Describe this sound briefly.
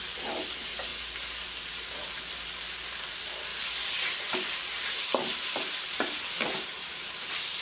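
Pork, onion, garlic and bell pepper sizzling in hot oil in a wok while being stir-fried with a wooden spatula. Steady sizzle throughout, with the spatula scraping and tapping against the pan.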